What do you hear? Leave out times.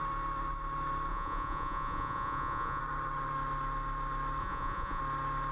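Motorcycle engine running at road speed with wind and tyre noise, heard from a camera mounted low on the footrest.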